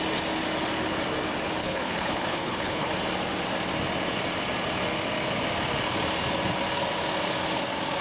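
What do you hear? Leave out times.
Concrete mixer truck's diesel engine running steadily at idle.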